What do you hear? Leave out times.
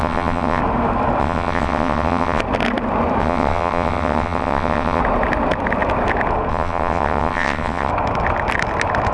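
Wind rushing over a bicycle-mounted action camera's microphone, with tyre noise on the road, as a road bike descends at speed.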